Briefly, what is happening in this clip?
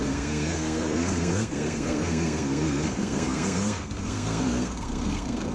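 Motor engines revving up and down over and over.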